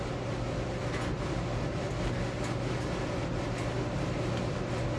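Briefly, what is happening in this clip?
Oil furnace's Beckett oil burner running steadily, a low hum with the rush of the flame.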